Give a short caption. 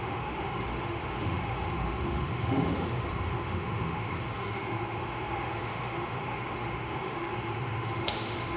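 Clear adhesive tape being peeled slowly off a tabletop, with a few short rips and taps.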